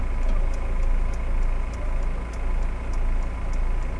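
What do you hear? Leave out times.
Car engine idling, heard from inside the cabin as a steady low rumble.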